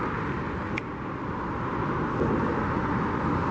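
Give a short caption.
Road traffic passing.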